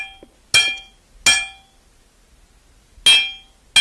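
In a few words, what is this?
hammer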